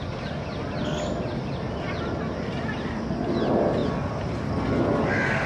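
Wild birds calling outdoors: many quick, high chirps repeat throughout, with a louder harsh call about three and a half seconds in and another near the end.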